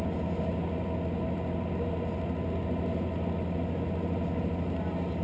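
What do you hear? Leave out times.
Diesel railcar engine of a limited express train, heard from inside the carriage.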